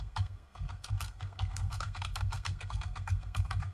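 Typing on a computer keyboard: a quick, steady run of keystrokes over a low hum.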